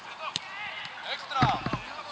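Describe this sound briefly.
Players shouting to each other during a football match.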